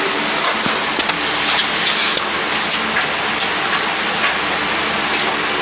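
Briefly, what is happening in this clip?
Screwdriver driving the screws that hold a computer power supply in the case: scattered small metal clicks and taps over a steady background hum.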